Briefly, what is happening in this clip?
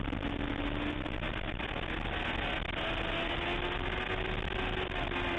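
Sportbike engine running hard on track, its note falling and rising slowly several times as the rider rolls off and back on the throttle. A dense, even rush of wind noise lies over it, heard from on board.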